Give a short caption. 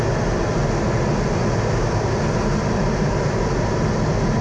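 Steady, loud noise of an aircraft in flight, engine and airflow heard from inside the cabin.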